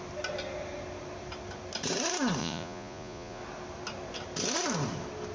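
A hand-held power tool whirring in two short bursts about two and a half seconds apart, each with a hiss and a pitch that sweeps down and back up as it spins up and slows, over a steady hum.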